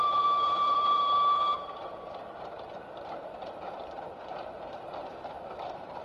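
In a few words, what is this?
steam locomotive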